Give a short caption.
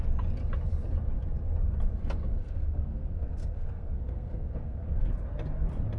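Volvo FH truck's diesel engine running steadily while driving.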